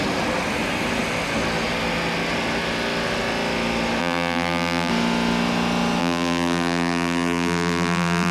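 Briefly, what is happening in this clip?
Gas-engined Harbor Freight chipper shredder running at full speed, grinding split 2x12 lumber into chips.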